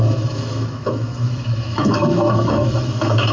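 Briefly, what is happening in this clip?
Demolition derby car's engine running steadily inside the stripped-out cabin.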